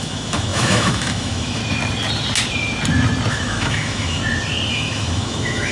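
Kitchen handling sounds as a plastic bottle of cooking oil is picked up beside a gas stove: a brief rustle about half a second in, then a single sharp tap. Faint short bird chirps come through in the background.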